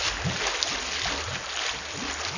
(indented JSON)
{
  "title": "Gembloux, Belgique - Strange bubbles",
  "date": "2015-01-18 17:45:00",
  "description": "In an underground mine, a very strange bubbles system, in a water tank. This is natural and this comes back naturally every 50 seconds. But why ??? In fact, it was funny.",
  "latitude": "50.51",
  "longitude": "4.72",
  "altitude": "166",
  "timezone": "Europe/Brussels"
}